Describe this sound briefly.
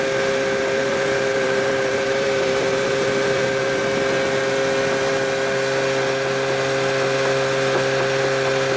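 An engine running steadily at a constant speed, a loud, unchanging drone with no revving or change in pitch.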